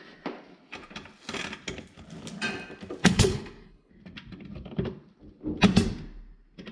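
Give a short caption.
Pneumatic pin nailer firing pin nails into a laminate stair nosing: a few sharp shots, each with a brief hiss of air, with smaller clicks and handling noise of the tool between them.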